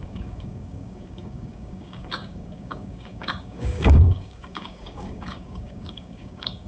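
Person chewing a bite of a thick, soft cookie with faint, scattered wet mouth clicks, and one louder short mouth sound about halfway through.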